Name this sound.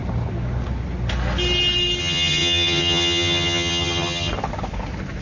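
car horn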